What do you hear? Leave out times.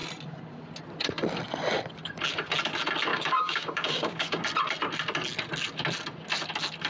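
Metal hand tools working on a car's underside during suspension repair: scattered clinks and knocks.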